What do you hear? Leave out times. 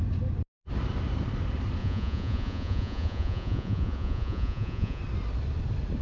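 Motorcycle riding along with its engine running, heard as a dense, steady rumble mixed with wind on the onboard camera's microphone.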